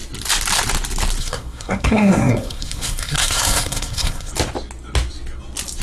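Foil wrapper of a Panini Contenders baseball card pack crinkling and tearing as it is ripped open by hand, in repeated crisp crackles. A little over one and a half seconds in, a short voice-like sound falls in pitch.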